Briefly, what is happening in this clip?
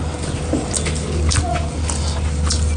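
Close-miked eating sounds: chewing and fingers mixing rice on metal plates, with scattered small clicks and taps, over a steady low hum.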